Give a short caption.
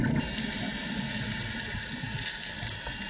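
Underwater sound of a scuba diver's regulator exhaling.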